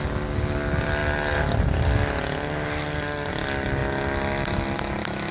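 Engine of a radio-controlled model Dormoy Bathtub droning steadily as the plane flies high overhead, its pitch stepping down slightly about three and a half seconds in, with wind rumbling on the microphone. A few sharp clicks come near the end.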